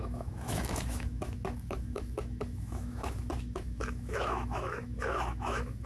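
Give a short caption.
Fingers tapping and scratching a cardboard box of adhesive bandages: many sharp taps, often in quick runs, with a few longer scraping stretches.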